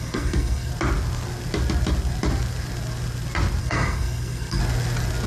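Irregular light taps and soft knocks as a hand dabs wet coffee grounds onto heavy paper on a wooden table, about eight in all, the loudest about four seconds in.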